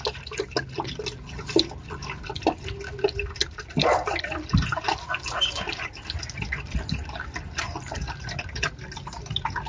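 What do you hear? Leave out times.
Green engine coolant poured in a steady stream from a jug into a plastic funnel, splashing and dribbling as it drains into the coolant reservoir.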